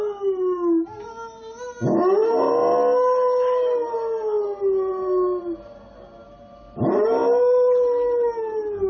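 A dog howling: a howl trails off about a second in, then two long howls follow, each swooping up at the start, holding a steady pitch for a few seconds and sliding down at the end.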